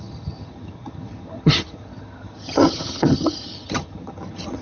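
Short mouth sounds of beer being sipped and swallowed, then a sharp knock about four seconds in as the beer glass is set down on a wooden surface.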